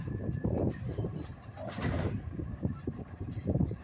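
Automated side-loader garbage truck working at the curb: its diesel engine runs under irregular clanks and knocks from the grabber arm and the carts, with a short hiss of air about two seconds in.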